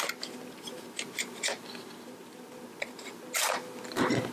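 Handling of a Polaroid SX-70 camera: a series of small sharp clicks and knocks from its plastic and metal body and film door, with a louder short scrape about three and a half seconds in and two dull knocks near the end.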